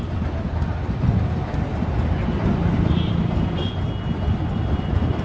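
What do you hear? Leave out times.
Steady roadside traffic rumble with people talking in the background.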